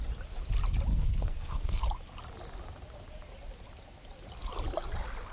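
Water splashing and gurgling close to the boat, in two short spells about a second in and again near the end, over a low rumble during the first two seconds.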